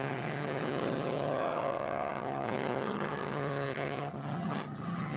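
Several sedan race cars' engines revving hard at once. Their engine notes climb and drop back repeatedly as they power round the track, with a brief dip in loudness about five seconds in.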